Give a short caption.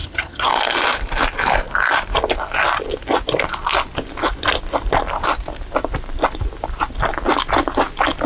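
Crunching and chewing of a crumb-coated fried cheese ball, many crisp crackles throughout.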